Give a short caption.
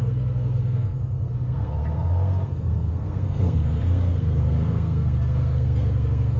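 Semi truck's engine running under way, a steady drone heard from inside the cab.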